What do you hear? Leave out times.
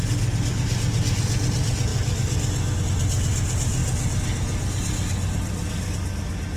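Diesel freight locomotives passing close by under power: a steady, loud low engine rumble mixed with the noise of wheels on rail.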